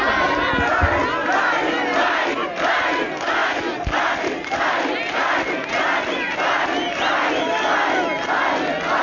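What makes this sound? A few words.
crowd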